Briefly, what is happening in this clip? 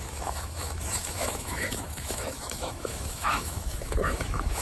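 Two puppies play-fighting in grass.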